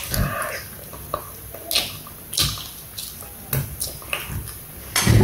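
Mouth sounds of a person eating fried tilapia by hand: short wet clicks and smacks of chewing and finger licking, a few to a second. A louder rush of noise comes about four and a half seconds in.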